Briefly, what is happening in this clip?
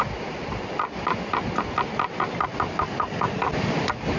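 Knife chopping vegetables on a cutting board.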